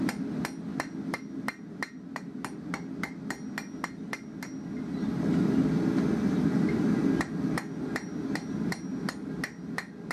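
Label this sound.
hammer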